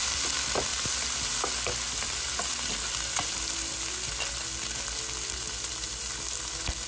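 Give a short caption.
Stir-frying in a pan: a utensil clicks and scrapes against it.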